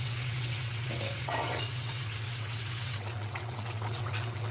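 Yogurt-marinated chicken pieces sizzling steadily as they fry in hot ghee and oil in a kadai, over a steady low hum.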